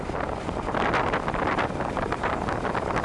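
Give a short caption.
Wind buffeting the microphone in a steady rush, over the noise of a moving vehicle.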